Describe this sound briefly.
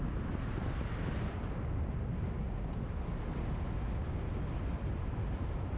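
Wind buffeting a microphone mounted outside a moving car, a steady heavy rush with the car's road and tyre noise underneath.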